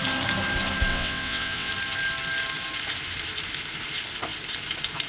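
Marinated chicken leg quarter sizzling steadily in hot oil and melting butter in a frying pan, an even hiss with a few small pops.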